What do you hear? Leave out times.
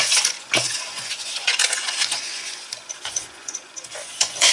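White cardstock being handled and its fold lines creased with a bone folder: the paper rustles and slides over a cutting mat, with a few sharp taps and scrapes.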